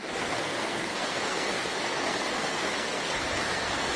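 River water rushing over rapids: a steady, even rush of white water.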